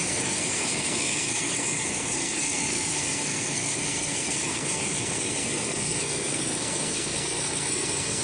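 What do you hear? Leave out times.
Several snowmobile engines running at once, a steady mechanical drone with no single machine standing out.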